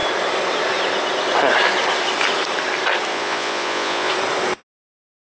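Steady outdoor background hiss with a few faint ticks and a short chirp. It cuts off abruptly to silence about four and a half seconds in.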